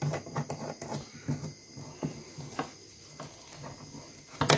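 Handling noise as a fabric shoulder strap and its metal buckle are fitted onto the steel hook of a plastic knapsack sprayer tank: soft rustling and light clicks throughout, with a louder clatter near the end.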